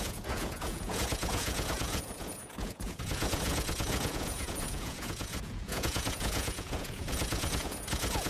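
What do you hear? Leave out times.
Film shootout gunfire: several guns firing rapidly in a near-continuous fusillade, with a few brief lulls.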